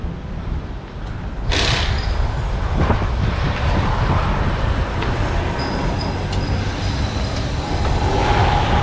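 Wind rumble on the microphone and road traffic noise while riding a bicycle. There is a sudden noise about one and a half seconds in, after which it runs louder.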